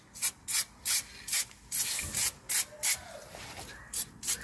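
Aerosol can of wax oil sprayed in a dozen or so short hissing bursts onto a newly fitted differential lock actuator, coating it against water and mud.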